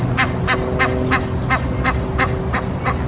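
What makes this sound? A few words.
goose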